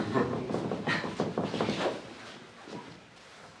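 Soft clicks and rustling with faint indistinct voices in a small room, dying down to quiet room tone about two and a half seconds in.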